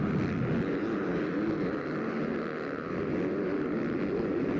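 Several MX2 motocross bikes racing on the track, their engines revving up and down.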